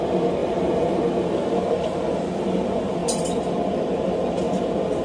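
Forge running with a steady, even rushing noise. A brief light clink about three seconds in.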